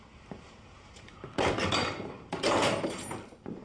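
Two rustling, scraping movement sounds, the first about one and a half seconds in and the second a second later, as a man turns and moves off. A few faint ticks come before them.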